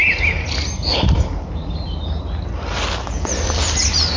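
Songbirds chirping over a steady low rumble, with one short thump about a second in.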